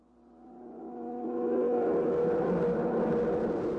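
A droning hum from a film soundtrack that swells up over about two seconds, holds steady, then cuts off abruptly near the end.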